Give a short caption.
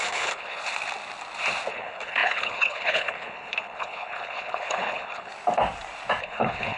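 Dry reed stems rustling and crackling as they are pushed and handled from a kayak.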